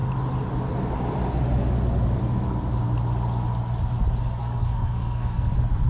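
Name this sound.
engine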